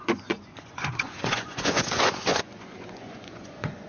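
Oil filter wrench on a car's spin-on oil filter: two sharp metal clicks as the wrench grips, then a burst of scraping and rustling as the filter is twisted loose with the camera being handled, and one more click near the end.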